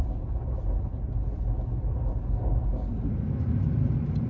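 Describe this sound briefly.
Motor vehicle driving, a steady low rumble heard from inside.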